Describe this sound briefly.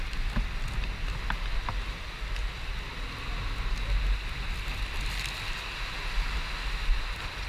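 Rain on a motorcycle rider's camera while riding: many sharp raindrop ticks over a steady low wind rumble and hiss.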